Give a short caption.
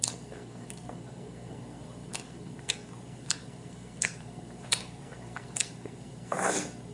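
Mouth chewing a large wad of chewy Lemonheads and Friends candies: scattered wet clicks and smacks.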